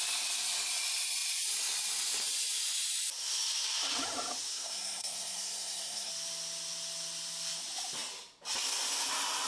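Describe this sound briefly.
Hypertherm Powermax 45 XP plasma cutter's machine torch cutting steel plate on a CNC table: a loud, steady hiss of the plasma arc and air jet.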